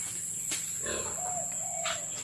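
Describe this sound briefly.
Domestic pigs grunting in a pen: a series of short, irregular grunts.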